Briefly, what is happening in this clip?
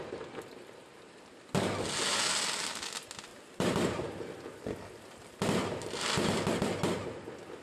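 Aerial fireworks going off.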